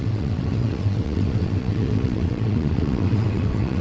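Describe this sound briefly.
Passenger train coach running along the track, a steady low rumble of wheels and carriage.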